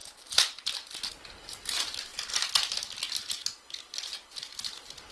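Shiny foil wrapper of a football trading-card pack crinkling and rustling as the stack of cards is pulled out and handled, with one sharp crackle about half a second in; the rustling quietens near the end.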